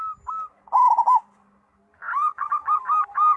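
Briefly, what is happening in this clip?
Local zebra dove (perkutut) cooing: repeated phrases of rapid staccato notes at a steady pitch, each phrase ending in lower, louder notes, with short pauses between phrases.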